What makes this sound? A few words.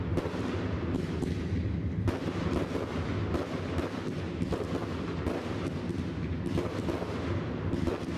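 fireworks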